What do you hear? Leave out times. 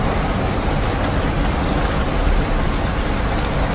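Steady rain falling: an even hiss with individual drops ticking through it.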